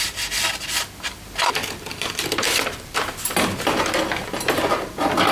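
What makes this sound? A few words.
paper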